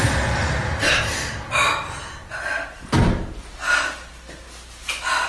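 A rushing noise dying away, a few short breathy sounds, and one loud, deep thump about three seconds in.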